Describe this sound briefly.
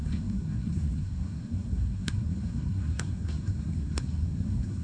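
Laptop keyboard typing.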